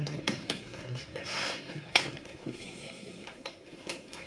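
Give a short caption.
Irregular clicks and knocks of a desktop PC's metal power supply unit and its cable connectors being handled and unplugged while the unit is lifted out of the case.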